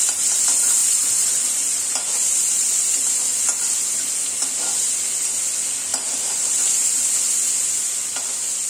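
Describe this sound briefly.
Prawns frying in mustard oil in a wok, a steady sizzle, with a metal spatula scraping and clicking against the pan now and then as they are stirred and turned.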